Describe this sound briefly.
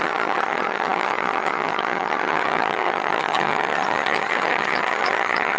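Vintage O-scale brass Consolidation steam locomotive and its passenger cars running on outside-third-rail track: a steady rolling rumble of wheels on the rails, dotted with many small clicks.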